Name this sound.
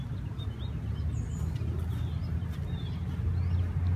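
traffic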